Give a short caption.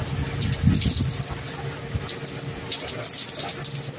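Heavy rain pouring onto pavement, with close splashing and dripping water and scattered sharp ticks of drops.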